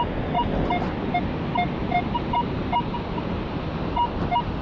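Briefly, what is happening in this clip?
Minelab Equinox 900 metal detector's speaker beeping as the coil is swept back and forth over a buried target.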